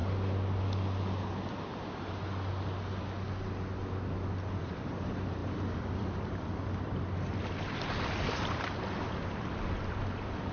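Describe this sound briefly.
Seawater washing over a shallow reef ledge, with wind on the microphone and a steady low hum underneath.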